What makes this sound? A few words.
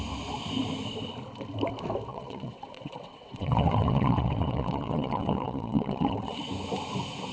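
scuba regulator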